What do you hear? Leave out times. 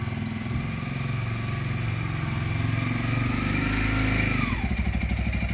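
A motorcycle engine approaching, growing louder as it draws near, its pitch rising and falling several times as the throttle is opened and eased off.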